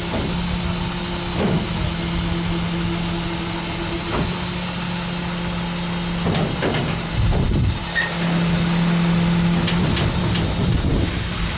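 Lowboy equipment trailer's ramps being raised, over the steady hum of the running truck and its hydraulics. Several metal clanks and knocks sound, loudest about seven to eight seconds in, with sharper clicks a few seconds later.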